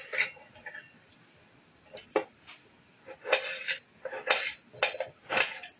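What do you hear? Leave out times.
A knife slices tomatoes on an upturned stainless steel plate, each cut ending in a sharp click of the blade on the metal, in irregular strokes.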